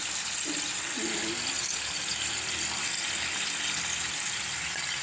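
Teriyaki sauce simmering and sizzling in a frying pan, a steady hiss. A couple of light taps about one and a half and four and a half seconds in as pieces of fried salmon are laid into it.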